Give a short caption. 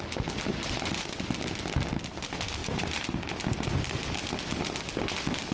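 Dense, unbroken barrage of fireworks and firecrackers: rapid overlapping pops and bangs with no let-up.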